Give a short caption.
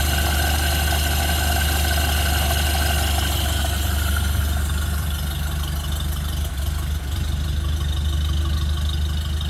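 1931 Ford Model A's four-cylinder flathead engine idling steadily just after starting.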